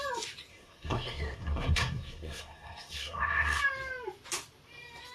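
A cat meowing several times, with short rising-and-falling calls and a longer one about three and a half seconds in, and a couple of faint sharp clicks between.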